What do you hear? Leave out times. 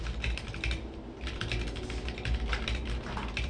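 Typing on a computer keyboard.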